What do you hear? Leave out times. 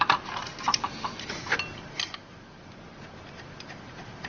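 Water pump pulley bolts being run in.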